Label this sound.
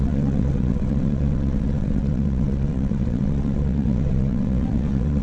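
motorcycle engine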